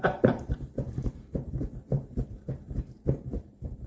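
A cloth towel being shaken out hard, flapping and snapping in a quick, even run of strokes, about four a second.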